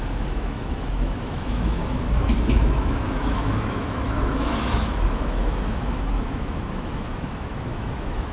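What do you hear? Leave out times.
City street traffic.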